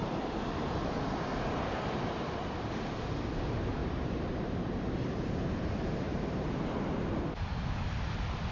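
Sea waves washing on the shore mixed with wind buffeting the microphone: a steady, dense rush of noise, heaviest in the lows, that thins slightly about seven and a half seconds in.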